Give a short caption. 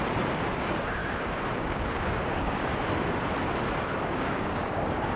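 Strong wind blowing over the camera's microphone, a loud, steady rush without a break.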